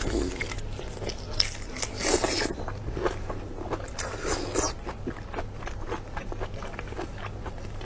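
Close-miked eating of large shell-on prawns: biting and chewing, with many small crunching and crackling clicks and two louder bites, about one and a half seconds in and around four and a half seconds in.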